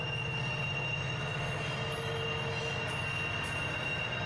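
Double-stack intermodal well cars rolling slowly around a sharp curve, with a steady low rumble. Over it runs one steady high-pitched squeal from wheel flanges grinding against the rail on the curve.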